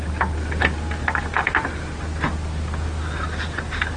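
Small sharp clicks and taps of plastic and metal as a transmission linear solenoid is worked by hand and seated into its bore, with a quick cluster of clicks about one and a half seconds in, over a steady low hum.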